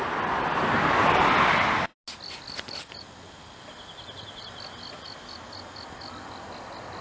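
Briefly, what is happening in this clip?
Field insects chirping in rapid pulsed trills, repeating in short bouts.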